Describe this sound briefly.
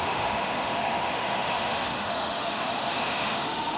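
Cleanfix TW 300 carpet and upholstery spray-extraction cleaner's suction motor running steadily, a rushing hiss with a faint steady whine.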